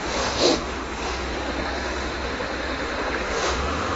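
Honda NC700X parallel-twin engine idling quietly while the bike is stopped, picked up by a helmet chin-mounted camera, with two brief rustles about half a second and three and a half seconds in.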